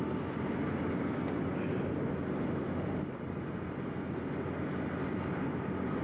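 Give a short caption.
Kenworth semi truck's diesel engine running steadily at low speed.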